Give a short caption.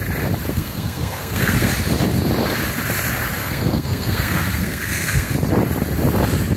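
Wind buffeting the microphone of a phone carried by a skier going downhill.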